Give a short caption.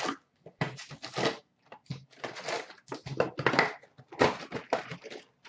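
Packs of 2018-19 Upper Deck SP Authentic hockey cards being torn open by hand.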